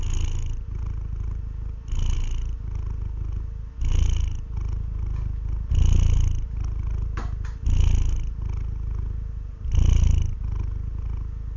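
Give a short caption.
A sleeping calico cat purring.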